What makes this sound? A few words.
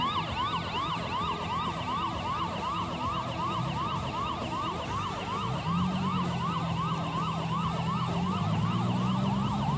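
fire engine siren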